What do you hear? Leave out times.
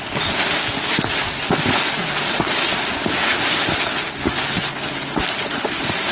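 Footsteps walking down a wet dirt and stone path: irregular crunching steps over a steady hiss.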